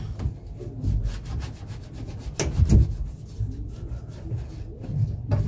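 Spanner work on the bolts and fittings of a Yanmar marine diesel's turbocharger during removal: an irregular run of metal clicks, taps and scrapes, loudest in a pair about two and a half seconds in, over a low rumble.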